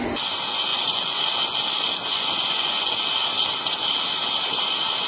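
Mini lathe rough-turning a stainless steel rod: a steady high hiss of the cutting tool shaving the bar, with faint scattered ticks, setting in about half a second in as the low rumble drops away.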